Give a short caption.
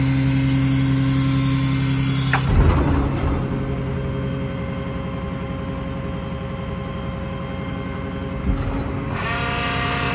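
IMT 3820 hydraulic crane on a Ram 5500 service truck being worked, with a steady mechanical hum and whine from its hydraulic drive.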